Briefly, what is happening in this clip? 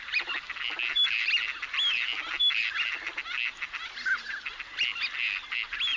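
A flock of teal ducks calling: a dense chatter of short, high calls.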